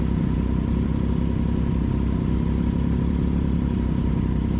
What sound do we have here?
Sound effects > Other mechanisms, engines, machines
clip prätkä (1)
Motorcycle, Supersport